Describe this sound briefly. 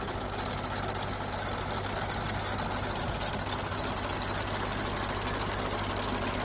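A Case 360 trencher's engine running steadily as the machine is operated, with an even, continuous sound throughout.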